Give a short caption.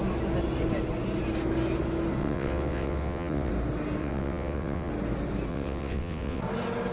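A JCB backhoe loader's diesel engine running, heard from inside the cab.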